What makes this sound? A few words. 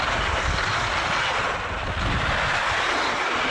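wind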